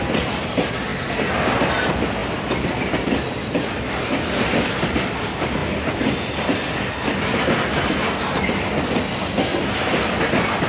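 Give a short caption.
Loaded coal hopper cars of a long freight train rolling past, their steel wheels clicking and rumbling steadily over the rail joints.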